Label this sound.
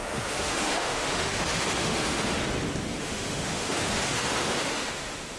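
ocean waves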